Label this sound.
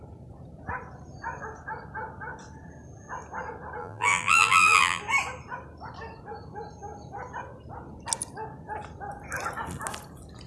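rooster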